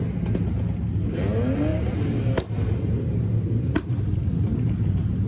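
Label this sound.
car engine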